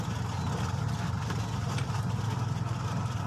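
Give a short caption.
Auto-rickshaw (three-wheeler) engine running steadily while driving, heard from inside the cab as a constant low drone.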